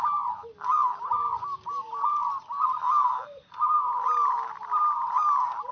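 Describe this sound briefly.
Zebra doves (perkutut) singing: fast, rolling staccato coo phrases at one middle pitch, one after another almost without pause, over lower gliding coos.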